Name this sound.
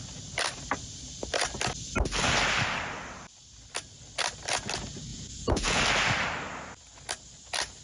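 rifle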